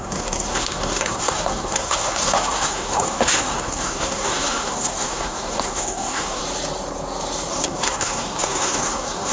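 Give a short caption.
Scattered clicks and rustling of items being handled during a vehicle search, over a steady low hum.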